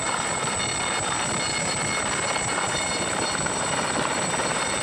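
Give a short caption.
Aérospatiale SA.318C Alouette II helicopter hovering low and setting down. Its Turbomeca Astazou turboshaft gives a steady high whine over the dense, even rotor noise.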